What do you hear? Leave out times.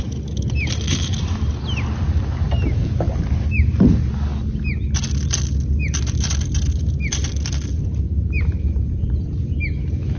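Fishing reel clicking and rattling as a lure is retrieved, over a steady low rumble.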